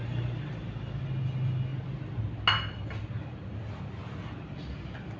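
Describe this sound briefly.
Chopped vegetables tipped from a plate into a pot of simmering lentils.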